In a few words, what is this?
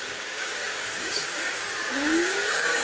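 hiss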